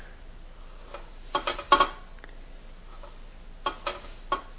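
A kitchen knife scoring raw pork belly on a metal wire rack: several short, sharp clicks and scrapes as the blade strikes the rack and sheet pan beneath the meat.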